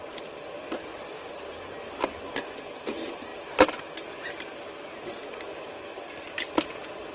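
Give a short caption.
Scattered clicks and knocks, with a few short rustles, as the plastic body of a partly disassembled Panasonic UX90 camcorder is handled and turned over on a cloth-covered bench, over steady room noise.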